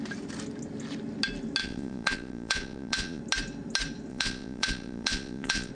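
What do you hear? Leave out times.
Farrier's hammer striking a steel horseshoe on the anvil, drawing up the shoe's clips so they stand taller to suit a wedge pad.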